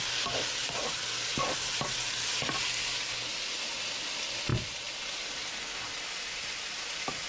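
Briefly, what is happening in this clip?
Food sizzling in a hot frying pan as it is stir-fried, with a utensil clicking and knocking against the pan again and again.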